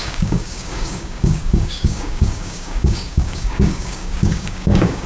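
Marker writing a word on a whiteboard: a run of about ten short, soft knocks at uneven intervals as the strokes press on the board.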